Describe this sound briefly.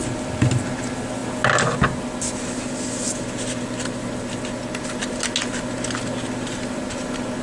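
Handling clicks and taps from a plastic multimeter case and its circuit board being worked apart by hand: a few scattered sharp clicks.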